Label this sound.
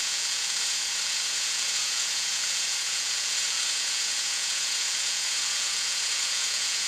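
tattoo machine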